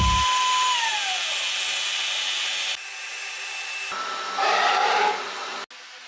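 High-pitched whine of a CNC engraving spindle. About half a second in its pitch falls away as the spindle spins down, and after a cut there is more steady whine with a short hiss near the middle.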